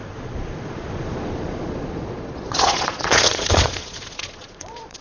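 A tall stack of balanced beach stones collapsing, the stones clattering down onto the boulder and the pebbles below in a loud burst of knocks about two and a half seconds in, over the steady wash of surf.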